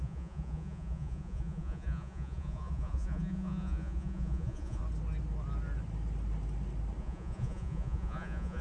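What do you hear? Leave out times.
Inside the cabin of a 1967 Camaro restomod with an LS3 V8: a steady engine and road drone.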